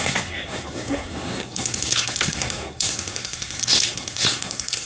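Airsoft gun firing on full auto: two rapid bursts of clicking shots, the first about two seconds in and the second just after three seconds.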